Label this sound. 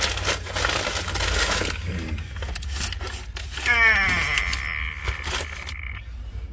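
packaging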